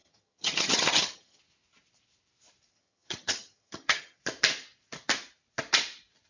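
A tarot deck being shuffled by hand. There is one dense rustling burst of cards near the start, then a run of short card slaps, often in pairs, roughly two a second.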